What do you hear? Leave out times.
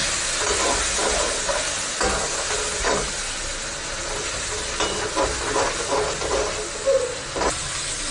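Spiced onion-tomato masala sizzling in oil in a steel kadai while a metal spoon stirs and scrapes it, with many sharp clicks of the spoon against the pan.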